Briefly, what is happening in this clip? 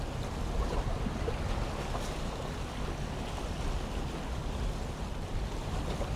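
Gulf surf washing against the granite rocks of a jetty, a steady rush of water with small swells breaking, over a steady low hum.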